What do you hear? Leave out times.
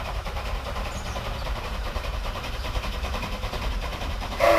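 Narrow-gauge steam locomotive working toward the listener, its exhaust growing steadily louder.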